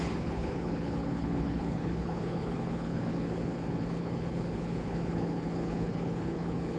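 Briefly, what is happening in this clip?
New York City Subway A train of R46 cars rumbling into an underground station.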